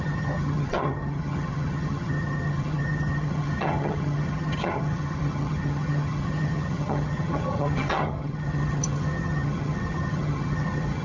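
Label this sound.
construction machinery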